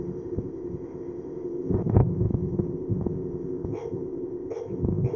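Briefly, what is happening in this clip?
Dogs barking intermittently over a steady low hum.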